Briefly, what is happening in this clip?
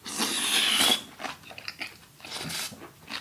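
Close-up chewing of braised aged kimchi and pork: wet, crunchy mouth sounds with many short clicks.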